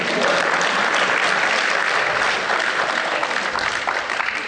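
Theatre audience applauding: a dense, steady clatter of many hands clapping that eases slightly near the end.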